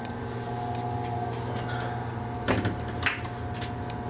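Steady mechanical hum inside a railroad passenger car, holding several steady tones, with a few sharp clicks and knocks in the last two seconds.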